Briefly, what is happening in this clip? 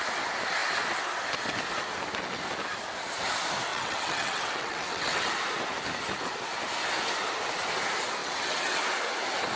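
Fast intermodal freight train behind a Siemens ES64F4 electric locomotive passing at speed.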